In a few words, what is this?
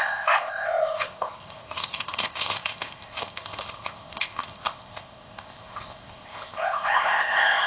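rooster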